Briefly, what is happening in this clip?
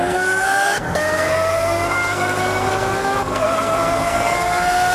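Car engine at full throttle, heard from inside the cabin, climbing in pitch through the gears.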